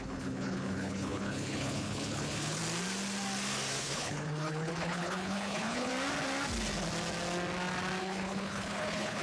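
Turbocharged car engine accelerating hard at full throttle, heard from inside the car. Its note climbs, drops sharply at a gear change about six and a half seconds in, then climbs again.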